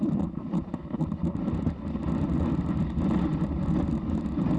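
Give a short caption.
Snowboard sliding down a snow slope, its base rumbling and scraping over the snow, heard close up from the board's nose, with wind on the microphone.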